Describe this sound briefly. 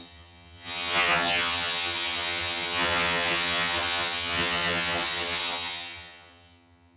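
Two Xplode Smoke Bird winged smoke fireworks hissing as they burn.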